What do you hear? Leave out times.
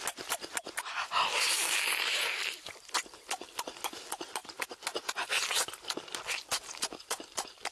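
Close-miked mouth sounds of eating roast chicken by hand.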